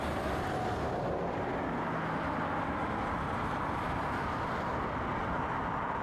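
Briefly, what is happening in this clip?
Jet engines of a Boeing 737 airliner on final approach, landing and rolling out, a steady rush.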